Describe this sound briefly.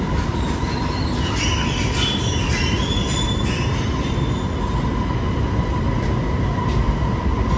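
Inside the cabin of an Alstom Movia R151 metro train running between stations: a steady low rumble of wheels on rail with a steady whine.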